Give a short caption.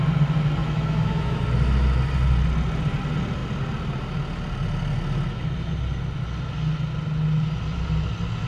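Diesel tractor engines running as a line of tractors drives past one after another.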